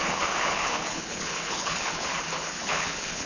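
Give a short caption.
High-pressure water jet from a pressure washer, hissing steadily as it sprays a motorcycle, with water spattering off the bodywork. The splash swells and fades as the jet moves over different parts of the bike.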